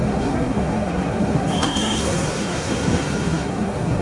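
City bus rear doors opening: a click and a short high beep about halfway through, with a hiss lasting about two seconds, over the steady low hum of the idling bus.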